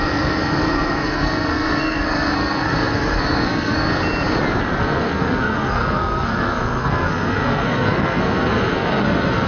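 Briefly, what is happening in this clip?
Multiplex Twinstar RC model plane in flight, heard from on board: a steady rush of wind with the high whine of its twin electric motors.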